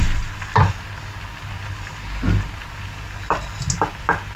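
Soft thuds of noodles being tossed in a wok. From about three and a half seconds in comes a quick run of sharp clinks, about three a second, as a spoon knocks and scrapes sautéed shrimp out of a bowl into the wok.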